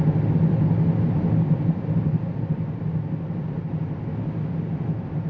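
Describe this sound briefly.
Combine harvester running under load, heard from inside its cab while it unloads corn through its auger into a grain cart.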